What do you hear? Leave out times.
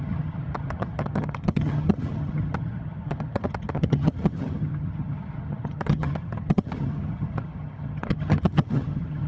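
Fireworks going off in a dense, rapid barrage.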